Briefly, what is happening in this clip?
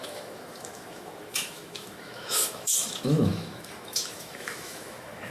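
Wet mouth sounds of eating with the fingers close to the microphone: scattered lip smacks and finger-sucking clicks.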